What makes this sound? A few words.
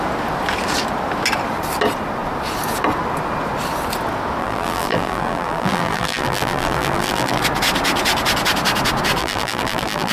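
grater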